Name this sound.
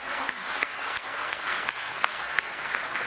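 audience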